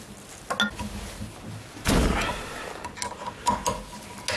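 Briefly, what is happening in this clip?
Hammer tapping on steel lathe parts.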